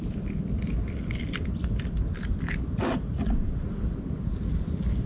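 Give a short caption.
Handling noises of food preparation, mangoes being peeled and cut by hand: light clicks and scrapes.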